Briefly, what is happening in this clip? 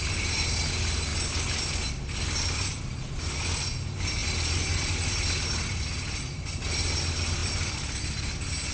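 Construction machinery running with a steady mechanical rattle over a low hum, dropping out briefly several times.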